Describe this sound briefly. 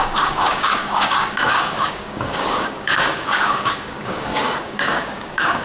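Wooden spatula stirring a thick cream sauce around a nonstick wok: irregular scraping strokes and knocks of the spatula against the pan.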